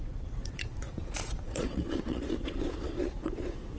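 Close-miked chewing of crisp Superstix wafer sticks. There are a few sharp crunches in the first two seconds, then steady, softer chewing.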